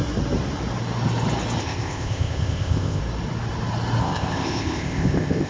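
Class 220/221 Voyager diesel multiple unit's underfloor diesel engines running, a steady low drone that slowly fades, with a few short knocks near the end.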